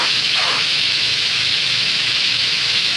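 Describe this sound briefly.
Battered chicken breast tenderloins frying in a skillet of hot oil, with a steady sizzle.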